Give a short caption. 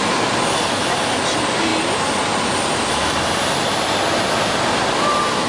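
Steady engine and airflow noise inside a Cessna 152's cabin on the landing approach.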